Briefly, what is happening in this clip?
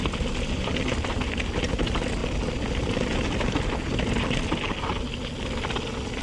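Steady rush of wind and tyre rumble while a mountain bike is ridden along a trail, heard through a chest-mounted action camera's microphone, swelling and easing irregularly with speed.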